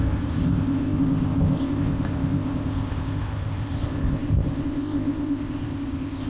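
A steady low mechanical hum holding one pitch, over wind rumbling on the microphone, with a brief louder swell a little past the middle.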